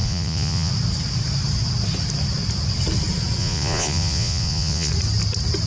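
A steady, high-pitched insect chorus of crickets or cicadas, faint, over a low rumble, with a few sharp clicks about three and a half seconds in and again near the end.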